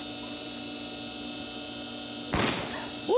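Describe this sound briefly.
A backyard firework goes off with one sharp bang and a short crackling tail.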